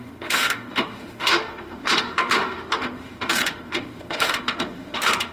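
17 mm ratcheting wrench clicking in short, irregular strokes as it works a tight nut in a cramped spot between the truck's frame and oil pan.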